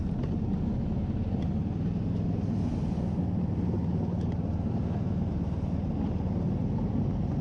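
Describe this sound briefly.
Engine of a tracked motor-tug (motor-dog) running steadily under load as it travels along a snowy trail, a continuous low drone.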